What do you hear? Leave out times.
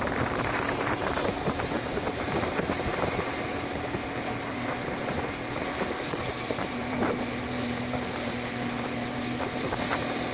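Small speedboat's motor running steadily under way, with wind on the microphone.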